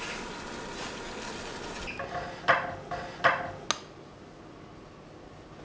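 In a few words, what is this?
boiling water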